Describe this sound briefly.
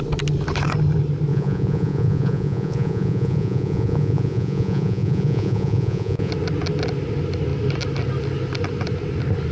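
Wind buffeting and road noise on a bicycle-mounted camera's microphone while riding: a loud, steady low rumble.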